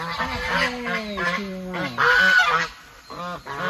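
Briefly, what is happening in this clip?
White domestic geese honking loudly and over and over, many calls overlapping, upset at being left out while the chickens get fed.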